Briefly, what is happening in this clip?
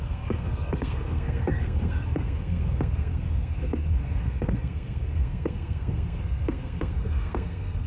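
Distant fireworks shells bursting.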